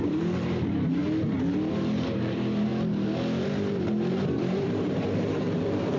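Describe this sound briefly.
Mud bog truck engines at high revs, with tyres churning through mud.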